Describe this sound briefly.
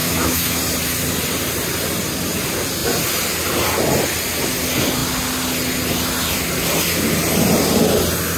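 High-pressure water spraying from a self-serve car wash wand onto a car: a loud, steady hiss, with a steady low hum underneath.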